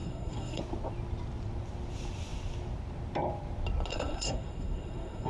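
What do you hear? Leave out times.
Steel combination wrenches clinking as they are picked up off the concrete and fitted onto the outer tie rod end's nuts.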